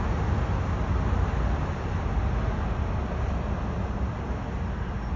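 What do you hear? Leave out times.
City street traffic heard from above.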